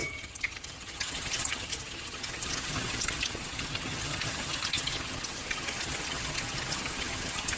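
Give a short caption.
Egg-and-milk-soaked bread slices frying in hot oil in a pan: a steady crackling sizzle full of small spattering pops.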